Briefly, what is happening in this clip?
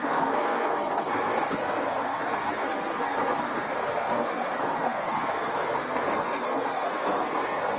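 Kadıoğlu Nutmec 180E walnut peeling machine running loaded with green walnuts: a steady, dense rattle of the nuts churning in its peeling drum as the husks are stripped off.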